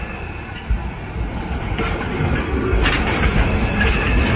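Articulated tram passing close by on street track, its wheels rumbling on the rails and growing louder as it draws alongside, with a few clacks from the wheels and track a little past the middle.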